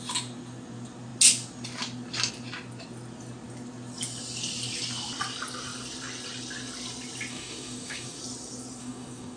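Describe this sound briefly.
A plastic bottle of carbonated water being opened.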